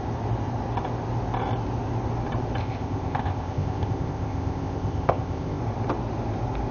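Small motorcycle engine idling steadily, with a light ticking and a few faint clicks over the low hum.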